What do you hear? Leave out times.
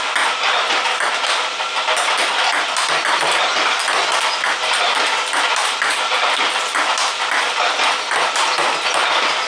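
Table tennis drill with an iPong Master V300 ball robot: a rapid, continuous stream of ping-pong ball clicks as balls are fed, bounce on the table, are struck backhand with a paddle and land in the catch net, hit after hit. A faint steady whir runs underneath.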